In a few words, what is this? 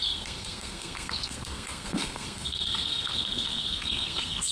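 animal call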